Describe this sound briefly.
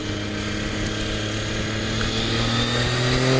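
Triumph Street Triple R's 675 cc inline-three engine ticking over while stopped in traffic.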